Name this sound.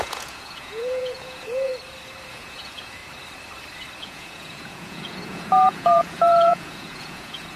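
phone tones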